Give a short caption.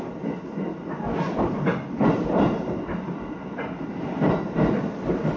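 Running noise heard inside a moving commuter train car.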